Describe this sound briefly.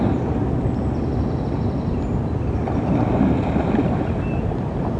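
Steady rush of river water running over rocky rapids.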